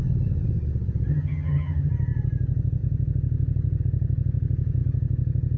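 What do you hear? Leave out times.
Yamaha MT-07's parallel-twin engine at low revs, settling after a drop in revs into a steady idle that holds for most of the time.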